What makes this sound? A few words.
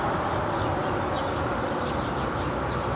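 ambience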